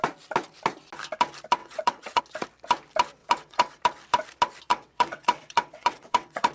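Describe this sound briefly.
Hand-held julienne peeler shredding vegetables over a metal bowl.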